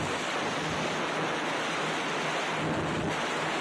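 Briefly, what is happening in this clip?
Wind rushing over the microphone of a TVS Apache RTR 160 2V ridden flat out at about 124 km/h. The bike's single-cylinder engine drones steadily at high revs underneath.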